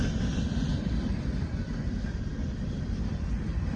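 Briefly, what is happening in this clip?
Freight train boxcars rolling past: a steady rumble of steel wheels on the rails.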